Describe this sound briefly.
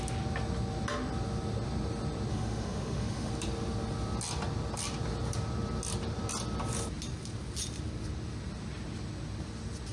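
Scattered light clicks and knocks from hand work on car fender bolts and panel.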